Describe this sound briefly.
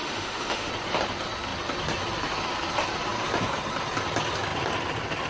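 Motorized LEGO fairground model running: small electric motors and plastic gears whirring steadily with a faint high hum.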